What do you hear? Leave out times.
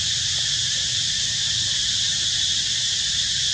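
Steady high-pitched drone of an insect chorus, with a low rumble underneath.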